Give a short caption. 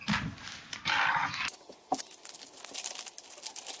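Padded paper mailer envelope and paper packaging handled by hand.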